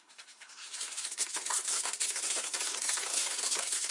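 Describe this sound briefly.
Two prairie dogs running in a wire-mesh drum exercise wheel: a rapid, dense clatter of claws on the mesh and the turning wheel, like typing.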